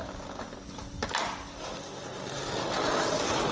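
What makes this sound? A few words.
skateboard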